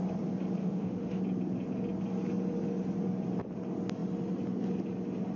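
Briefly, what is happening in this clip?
A boat's engine drones steadily at sea.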